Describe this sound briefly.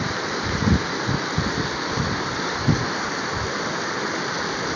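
Muddy flash-flood water rushing steadily across a wide wash.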